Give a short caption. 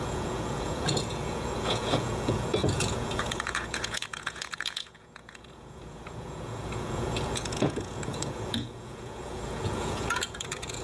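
Spray cans and cardboard being handled.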